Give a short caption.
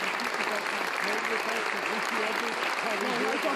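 Concert hall audience applauding, breaking out at once and holding steady.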